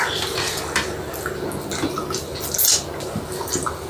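Wet eating sounds: chewing and lip smacks while rice and egg curry are eaten by hand, with small clicks throughout and one short, sharp smack nearly three seconds in.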